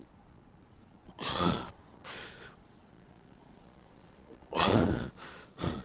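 A man's hard breathing while straining through pike push-ups: two loud, gasping exhales, about one and a half seconds in and about five seconds in, each followed by a shorter, weaker breath.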